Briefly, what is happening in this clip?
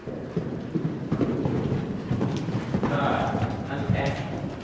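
Horse cantering on soft arena footing.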